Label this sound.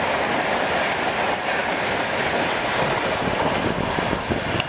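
train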